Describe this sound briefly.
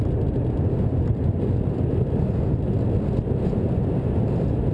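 Steady rush of wind and engine drone from a radio-controlled model airplane in flight, heard through a camera mounted on its wing.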